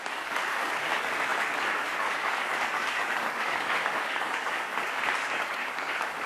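An audience applauding: many people clapping in a dense, steady patter that starts all at once and eases off slightly near the end.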